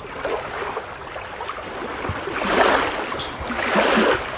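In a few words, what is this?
water lapping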